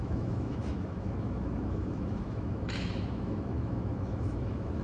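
Steady low outdoor rumble, with one short hiss about three seconds in.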